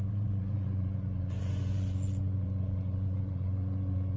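A vehicle engine idling steadily. About one and a half seconds in comes a short hiss of compressed air venting, ending in a falling whistle.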